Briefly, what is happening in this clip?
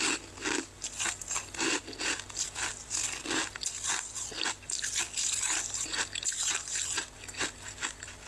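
Someone chewing mouthfuls of freezer frost close to the microphone: a dense, irregular run of crisp icy crunches.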